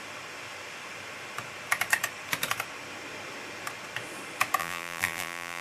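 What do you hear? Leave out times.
Computer keyboard being typed on: quiet keystroke clicks in short, irregular clusters of a few keys each, with pauses between them.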